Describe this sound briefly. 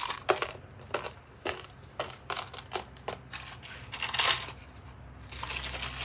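Hands rustling and crinkling in irregular bursts while picking out broken glass crystal pieces and setting them on a resin-coated canvas, with small clicks of glass in between.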